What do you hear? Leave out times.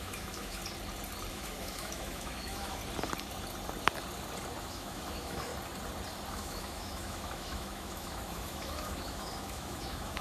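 Aquarium water bubbling and trickling steadily, with a couple of short knocks.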